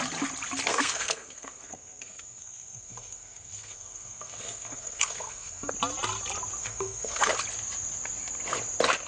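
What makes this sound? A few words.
stake pounding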